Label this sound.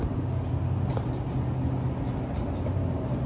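passenger train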